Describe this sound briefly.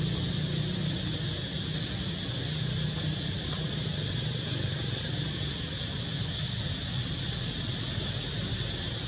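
Steady outdoor background noise: a continuous low engine-like hum under an even high hiss, with no animal calls standing out.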